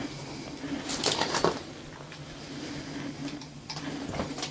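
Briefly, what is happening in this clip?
Footsteps and handling noises of someone moving through a derelict room with straw and debris on the floor.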